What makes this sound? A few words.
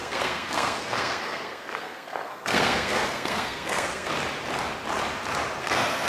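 footsteps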